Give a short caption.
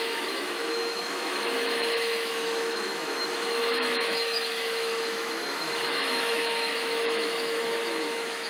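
Upright vacuum cleaner running steadily as it is pushed over carpet, a constant motor sound with a steady mid-pitched hum and a faint high whine.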